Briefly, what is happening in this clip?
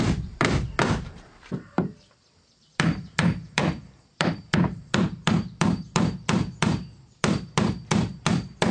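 Hammer driving nails into timber.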